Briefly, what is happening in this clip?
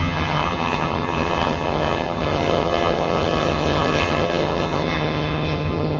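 Airbus Beluga XL's two Rolls-Royce Trent 700 turbofan engines at take-off thrust as the aircraft rolls past on the runway and lifts off. The jet noise is loud and rushing.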